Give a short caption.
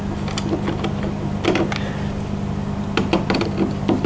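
Light, irregular clicks and taps of a precision screwdriver working the small bogie screws of an N gauge model train, over a steady low hum.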